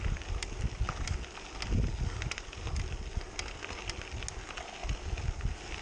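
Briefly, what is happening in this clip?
Gravel bike tyres crunching over a loose gravel road, with small stones popping and ticking against the tyres and frame, and wind buffeting the microphone in uneven gusts.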